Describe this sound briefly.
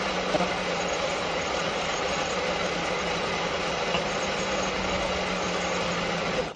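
Centec 2B milling machine running.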